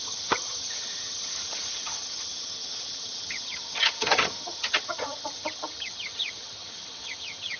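Hens clucking and chirping softly, louder for a spell about halfway through, over a steady high insect drone.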